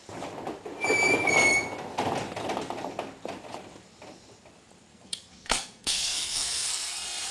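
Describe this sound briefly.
Air impact wrench hissing steadily with its trigger feathered.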